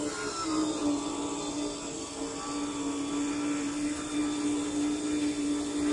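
Z-scale model locomotive's tiny electric motor whining steadily as the train runs along the track, the whine slowly rising in pitch.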